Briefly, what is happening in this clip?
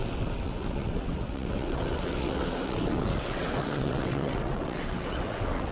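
Waves surging and breaking against the stone blocks of a jetty, with steady wind buffeting the microphone.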